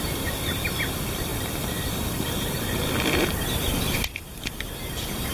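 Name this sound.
clicks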